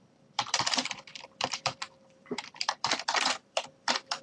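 Typing on a computer keyboard: irregular runs of keystrokes with short pauses between them.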